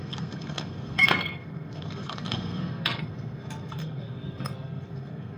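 Glass and steel kitchenware clinking as a drinking glass with an ice cube and a steel mesh strainer are handled and set down. There are several sharp clinks; the loudest, about a second in, rings briefly.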